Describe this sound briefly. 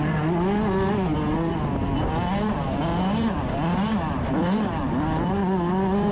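Dirt bike engine being ridden hard, its pitch climbing and dropping several times as the throttle opens and closes through the gears.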